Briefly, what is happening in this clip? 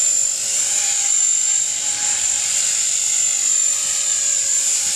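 Electric T-Rex 450-class clone RC helicopter in flight: a steady high whine from the brushless motor and gears over the whir of the rotor blades. The pitch swings up and down repeatedly as the helicopter manoeuvres.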